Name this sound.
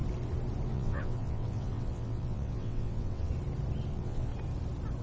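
birds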